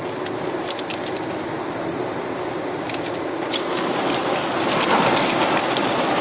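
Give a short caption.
Road and engine noise inside a small car's cabin at highway speed: a steady tyre rumble with a low engine drone.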